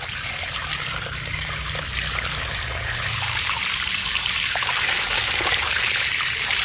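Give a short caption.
Water from a garden hose spraying into a plastic bowl as raw lamb testicles are rinsed by hand.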